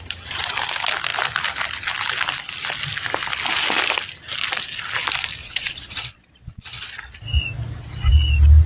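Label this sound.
dry leaves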